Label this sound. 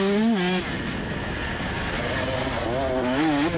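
motocross bike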